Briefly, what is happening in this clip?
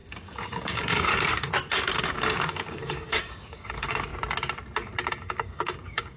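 Steel floor jack being rolled over concrete and set in place.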